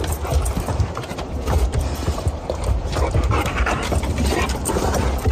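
A dog panting and moving about, with irregular light taps and clicks.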